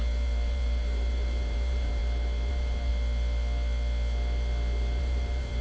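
Steady low electrical hum with a faint hiss and a few thin steady tones behind it, unchanging throughout. It is the recording's background noise, with no other sound.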